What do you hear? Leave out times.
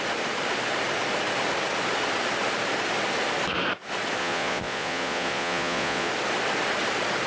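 Steady rushing hiss of a light aircraft in flight, cockpit and airflow noise as picked up on the cockpit intercom audio.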